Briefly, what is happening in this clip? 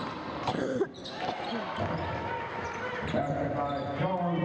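A basketball bouncing on a hardwood gym floor during play, with many voices of players and spectators echoing in a large gym.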